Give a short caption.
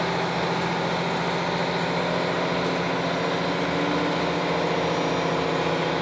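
Diesel railcar engine of a JR Hokkaido KiHa 40 series train, heard from inside the carriage.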